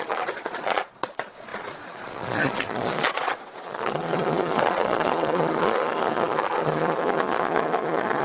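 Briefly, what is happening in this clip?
Skateboard wheels rolling over paving tiles with a steady, grainy rumble, broken by a few brief gaps.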